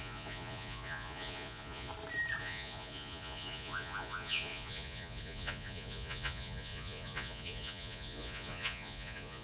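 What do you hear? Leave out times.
Forest ambience: a steady high-pitched hiss with scattered bird chirps.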